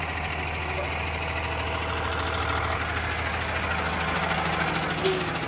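School bus engine idling steadily, a low even hum.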